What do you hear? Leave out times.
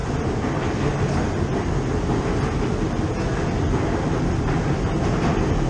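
Steady, rumbling and clattering machinery noise inside a London Underground station, growing gradually louder as the escalators are reached.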